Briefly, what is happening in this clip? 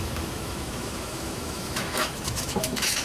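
Rigid foam pieces scratching and rubbing as they are slid along a wooden guide on a plywood board and pushed through a hot-wire foam cutter: two spells of dry scraping, each starting with a sharp click.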